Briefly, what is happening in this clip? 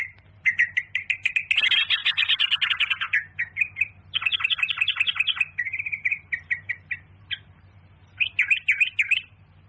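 Yellow-vented bulbul calls: quick, bubbly chirping phrases repeated over and over, a lure call for the bird, over a steady low hum.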